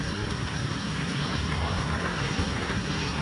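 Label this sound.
engine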